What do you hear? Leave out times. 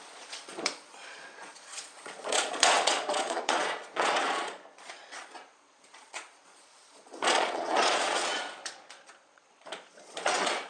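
Steel Cub Cadet 50-inch mower deck dragged and turned across wooden floorboards, scraping in three long pushes.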